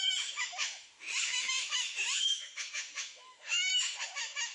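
Green pet parrot calling loudly in fast, high-pitched runs of chattering calls, in three bursts with short breaks about a second in and again about three and a half seconds in.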